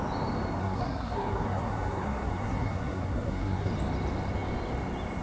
Cofton Hackett, Birmingham, UK - Lickey Hills (inside)
Recorded inside Lickey Hills Country Park with a Zoom H4n.